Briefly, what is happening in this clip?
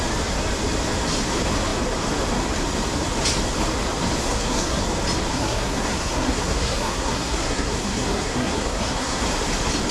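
Electric commuter train running, heard from on board: a steady rumble of wheels on the rails.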